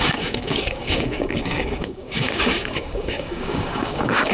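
Rustling and handling of camping gear inside a tent, with one sharp click about two seconds in.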